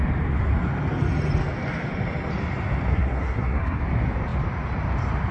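Gasoline rushing from a fuel pump nozzle into a vehicle's tank as it is filled: a steady noise with a low rumble underneath.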